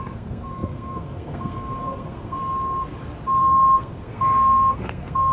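Vehicle reversing alarm beeping a single steady high tone about once a second, growing louder about halfway through.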